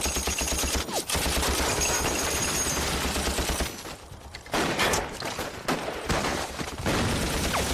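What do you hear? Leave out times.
Heavy, sustained battle gunfire: rapid machine-gun bursts mixed with rifle shots.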